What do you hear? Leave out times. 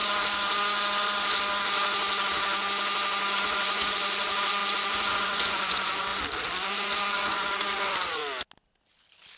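Garden-scale model train's motor and gearing whining steadily as it runs, heard from a camera riding on the train.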